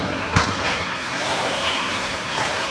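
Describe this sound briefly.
Ice hockey game sounds.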